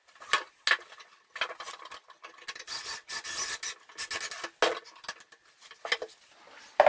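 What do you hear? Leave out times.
Plywood jig parts being handled and fitted together: scattered wooden clicks and knocks.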